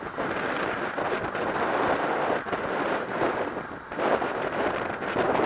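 Wind rushing over an action camera's microphone on a bicycle at racing speed: a steady noise that swells and dips.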